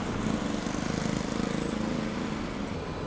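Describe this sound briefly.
A motor vehicle's engine running close by over steady street traffic noise.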